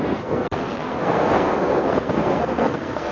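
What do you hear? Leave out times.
Wind rushing over the microphone of a camera mounted on a velomobile's shell while riding at speed.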